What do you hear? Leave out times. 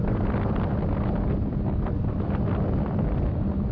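Jet boat's engine running steadily under way, a constant drone, with wind on the microphone.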